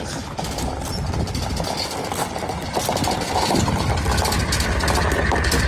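Flatbed tow truck's engine running close by, getting louder about halfway through, with gravel crunching.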